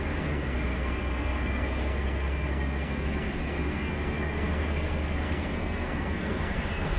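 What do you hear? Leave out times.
Scania L113CRL city bus running, its 11-litre six-cylinder diesel giving a steady low drone under a constant noisy hiss.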